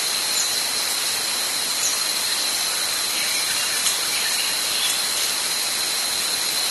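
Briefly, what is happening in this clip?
Steady hiss of a Stealth Cam trail camera's built-in microphone with a constant high whine, over which a few faint short high chirps come now and then.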